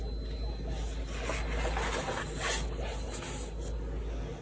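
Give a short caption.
Paper rustling and sliding as a sketchbook page is turned over.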